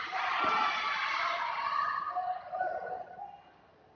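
Spectators in a large hall shouting and cheering all at once during a pencak silat bout, dying away in the last second.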